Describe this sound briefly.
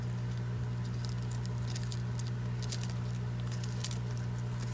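A Horsfield tortoise biting and chewing hand-fed leafy greens: irregular small crunches and leaf-tearing clicks, some in quick runs, over a steady low hum.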